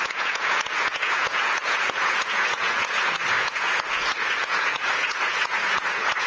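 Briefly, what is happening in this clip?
Audience applauding, one long unbroken round of clapping.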